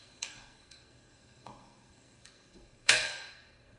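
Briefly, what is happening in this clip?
Manual caulking gun being squeezed while a bead of caulk is laid: a series of separate clicks from the trigger and plunger rod.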